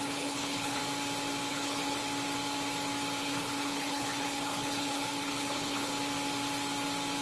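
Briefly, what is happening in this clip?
TIG welding on carbon-steel pipe turning in a pipe rotator: a steady hiss with a constant hum.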